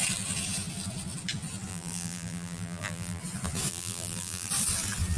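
Low wind rumble on the microphone in an open field, with a brief rustle at the start and a few faint clicks.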